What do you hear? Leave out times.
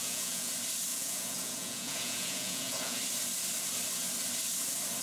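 Hot fat and flour sizzling steadily in a frying pan as they are whisked together into a roux.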